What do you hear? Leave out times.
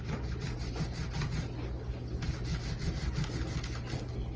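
Stencil ink applicator dabbed and rubbed across tennis racquet strings: irregular runs of light, rapid taps and clicks, over a steady low hum.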